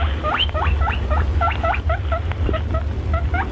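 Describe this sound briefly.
Baby rabbits squeaking.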